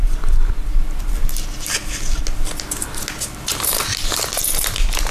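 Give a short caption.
Small zip-lock plastic bag crinkling and crackling as fingers work it open, with light clicks of the small metal beads inside.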